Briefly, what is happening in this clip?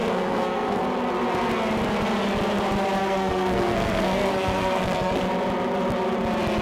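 Several race car engines running at speed around the oval, their tones overlapping.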